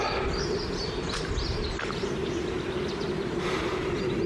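Woodland ambience: small birds chirping now and then over a steady low background hum, with one sharp click about two seconds in.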